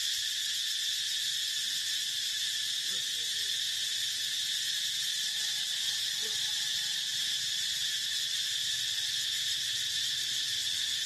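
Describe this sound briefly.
Insect chorus in a forest: a continuous high-pitched drone at two steady pitches, the higher one louder.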